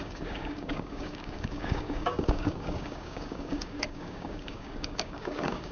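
Giant Fathom 2 hardtail mountain bike rolling down a dirt trail: tyre and trail noise with a faint steady hum, broken by irregular sharp clicks and knocks as the bike rattles over bumps.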